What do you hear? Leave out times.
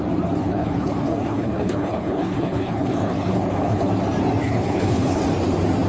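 NASCAR Cup Series stock cars' V8 engines running past on the track, several engines at once.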